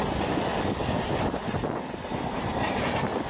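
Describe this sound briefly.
Humsafar Express AC three-tier passenger coaches rushing past at speed: a loud, continuous roar of wheels on rails and moving air.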